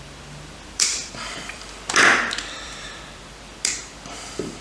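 Small side cutters snipping a thin motor wire: sharp snaps about one, two and four seconds in, the second the loudest.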